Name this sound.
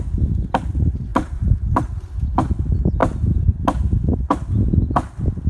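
axe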